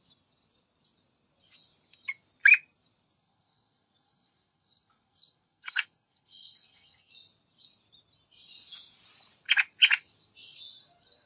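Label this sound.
bulbul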